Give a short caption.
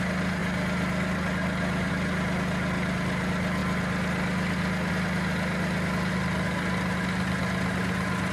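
Yanmar D40 outboard motor being cranked by its electric starter while a high steady warning beep sounds.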